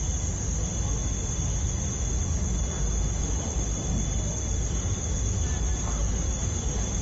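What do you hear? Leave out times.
Insects calling in a steady, high-pitched chorus, with a low rumble underneath.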